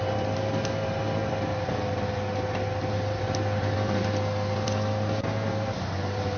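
Heavy logging truck engine running steadily under load, with a steady whine over the low engine note. The whine dips briefly about five and a half seconds in, then climbs back up.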